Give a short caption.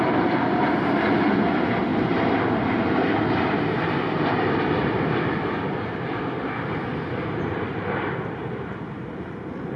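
Airliner passing.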